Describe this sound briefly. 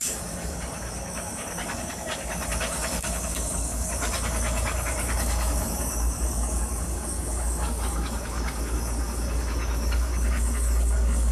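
Handheld butane torch hissing steadily as it is passed over a wet acrylic pour painting.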